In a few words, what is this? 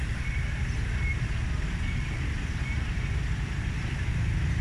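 diesel locomotive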